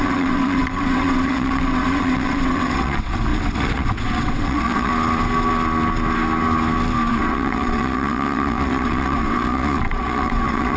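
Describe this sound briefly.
Mercury Optimax Pro XS 200 two-stroke V6 outboard running hard at racing speed, with wind and spray rushing past.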